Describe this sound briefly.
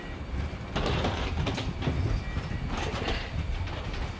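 Steady low rumble with a faint high whine inside a passenger jet bridge, broken by a few louder rattling surges as people walk along its floor.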